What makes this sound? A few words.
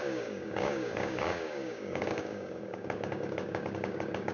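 chainsaw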